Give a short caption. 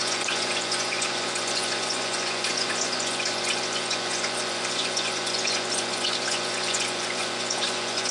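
Aquarium filter return water trickling and splashing steadily onto the tank's surface, with a constant hum from the filter's pump motor underneath.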